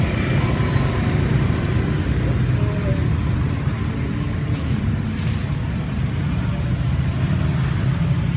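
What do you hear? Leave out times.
Steady low rumble.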